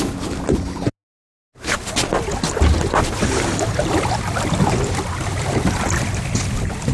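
Water splashing and lapping against the side of a small boat as a hand dips into it, with scattered knocks. The sound cuts out completely for under a second about a second in.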